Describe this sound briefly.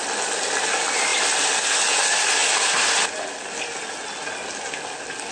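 Thin batter poured from a ladle in a stream into hot oil in a steel pot, the oil sizzling and bubbling hard as the batter fries into lacy ghevar.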